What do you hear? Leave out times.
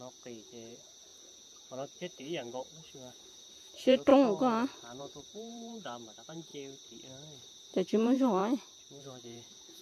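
A steady, high-pitched insect chorus drones in the background as two unbroken tones.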